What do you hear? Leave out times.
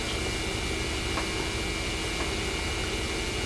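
Low steady hiss and hum of room and recording noise, with a few faint, irregularly spaced ticks.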